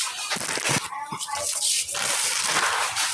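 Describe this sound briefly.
Clear plastic packing bag crinkling and rustling as it is handled to wrap bundles of clothes, with a few sharp crackles.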